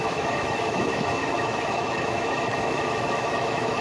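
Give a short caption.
A fishing boat's engine running steadily: a continuous drone with a few constant higher tones over it.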